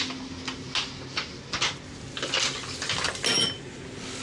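Dishes being set down on a laid table: a string of light knocks and clatters, with one ringing clink about three and a half seconds in.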